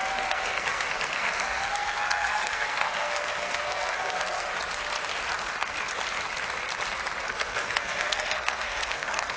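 Audience applauding steadily, with a few drawn-out whoops rising over the clapping now and then.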